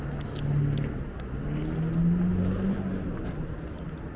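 Low engine drone of a motor vehicle, growing louder with a slight rise in pitch about two seconds in, then easing off.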